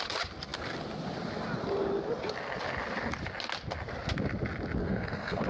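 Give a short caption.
Skateboard wheels rolling over rough asphalt, a continuous gritty rumble, with scattered sharp clicks and knocks through it.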